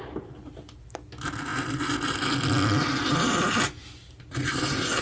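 Razor blade scraping the solder mask off a copper trace on a printed circuit board: one steady scrape of about two and a half seconds, then a shorter one near the end.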